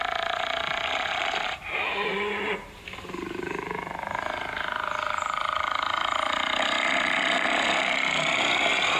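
Striped hyena calling: one long, drawn-out call whose pitch wavers. It breaks briefly about one and a half seconds in and dips a second later, then swells and holds before cutting off abruptly shortly before the end.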